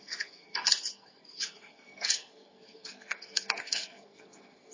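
Paper cupcake liners rustling and crinkling as they are peeled one at a time off a stack and set into a metal muffin tin: a faint string of short, scratchy crinkles.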